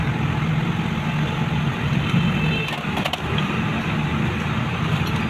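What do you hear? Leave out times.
Steady low mechanical hum in the workshop.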